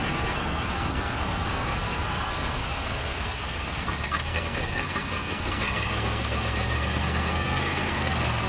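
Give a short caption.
Road and drivetrain noise heard from under the front end of a 2006 Jeep Commander on the move: a low rumble and tyre hiss with a steady high-pitched tone running through it. This is the front-end noise that new struts, wheel bearings and CV axles did not cure, which a shop diagnosed as a worn ring and pinion bearing in the front differential.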